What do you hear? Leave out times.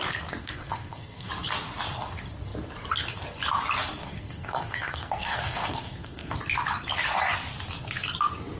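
Wet facial sponges being rinsed and squeezed out in a bowl of water: quiet, irregular splashing and trickling.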